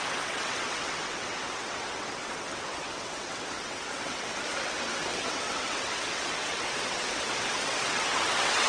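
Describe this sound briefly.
Ocean waves.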